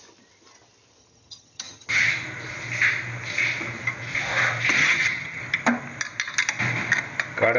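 Metal ladle knocking and scraping against an aluminium pot as quail pieces are stirred in gravy, with a run of clinks in the second half. About two seconds in, a steady hiss and low hum start underneath.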